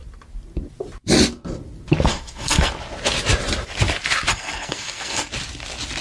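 A sudden loud noise about a second in, then a paper tissue crinkling and rustling close to the microphone as a gloved hand crumples it against the mouth.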